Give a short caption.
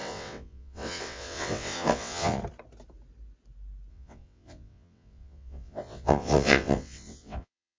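Cardboard toy box being handled and slid about on a glass tabletop: scraping and rustling with a few sharp knocks, in three short spells.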